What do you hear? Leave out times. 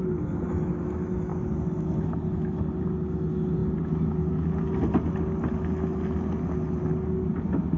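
Tata Hitachi excavator's diesel engine running steadily under working load with a constant hum, while the bucket scrapes through rock and soil. A few sharp knocks of steel on rock stand out.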